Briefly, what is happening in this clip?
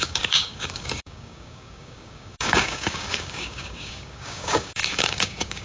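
Paper packaging and tissue paper rustling and crinkling as luxury items are unwrapped by hand, with small taps and clicks.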